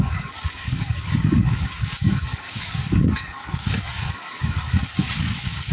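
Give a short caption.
Handling noise.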